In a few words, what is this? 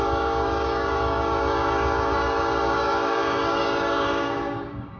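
train horn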